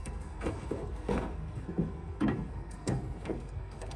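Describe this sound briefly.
Handling noise: scattered light clicks, taps and rustles as a wiring loom and zip ties are worked by hand inside a ute's tailgate.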